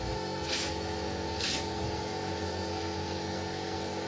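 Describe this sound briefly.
Pneumatic nail gun driving nails into wooden slats.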